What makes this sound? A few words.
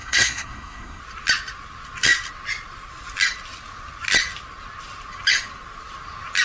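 swamphen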